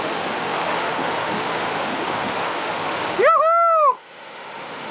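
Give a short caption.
Heavy rain pouring down on a moored sailboat's canvas cockpit enclosure and deck, a steady dense hiss.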